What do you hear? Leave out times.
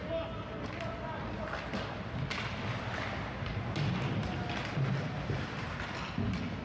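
Ice hockey play in an indoor rink: repeated sharp knocks of sticks and puck against the ice and boards.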